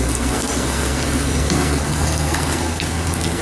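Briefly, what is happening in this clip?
Egg omelette with spring onion frying in hot oil in a wok, a steady sizzle with scattered crackles and pops.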